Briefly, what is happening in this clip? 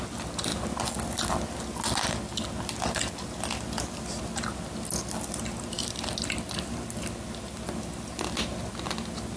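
Close-miked mukbang eating: crunchy bites and chewing of crispy fried food.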